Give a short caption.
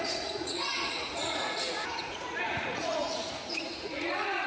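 A basketball bouncing on a hard court, with voices from players and spectators echoing in a large hall.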